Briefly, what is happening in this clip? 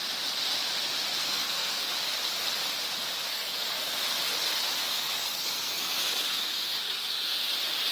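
Shallow, rocky river rushing and splashing over stones and through small rapids: a steady, even rush of running water.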